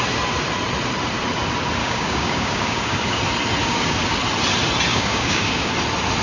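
RapidKL LRT train running along the track: a steady rumble of wheels on rail with a faint whine that drifts slightly lower in pitch.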